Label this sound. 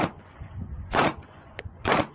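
gunshot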